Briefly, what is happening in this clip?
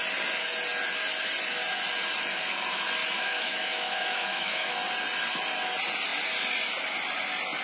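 Electric sheep-shearing clippers running steadily as they cut through a sheep's fleece, a continuous mechanical whirr with a bright hiss.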